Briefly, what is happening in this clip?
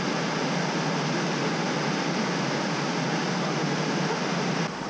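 Steady rushing of flowing river water and cascades.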